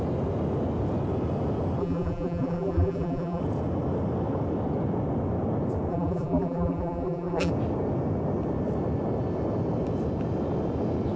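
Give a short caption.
Electric RC airplane in flight: the brushless motor and propeller whine faintly, shifting in pitch with the throttle, over a loud steady rush of air.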